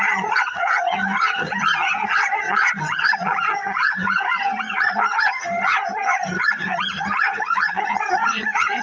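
A team of harnessed sled dogs barking, howling and yipping all at once in a continuous, overlapping chorus. It is the excited clamour of dogs straining to be let go and run.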